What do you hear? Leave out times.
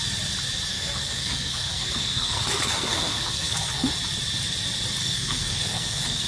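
Steady high-pitched drone of insects.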